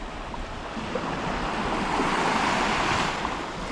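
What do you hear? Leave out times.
Small sea waves breaking and washing up a sandy beach.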